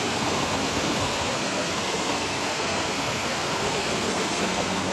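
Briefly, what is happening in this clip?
Many vertical water fountain jets spraying up and splashing back into a shallow pool.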